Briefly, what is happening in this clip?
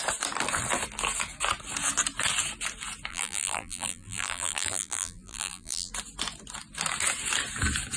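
A 15 cm square of origami paper crinkling and crackling as it is folded by hand and pressed flat to crease it: an irregular run of sharp crackles and rustles.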